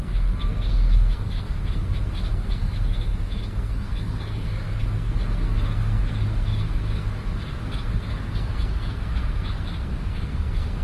In sports park, birds sound, traffic sound, Athletic field
Longtan District, Taoyuan City, Taiwan